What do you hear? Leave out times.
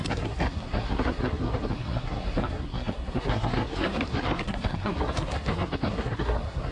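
Heavy wind buffeting on the microphone, with a camouflage net's leaf strips flapping and fluttering in the airstream on a moving car. The flapping keeps up fast and irregular.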